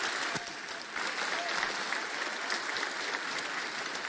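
Audience applauding, a dense clapping that dips briefly about a second in, then carries on and fades near the end.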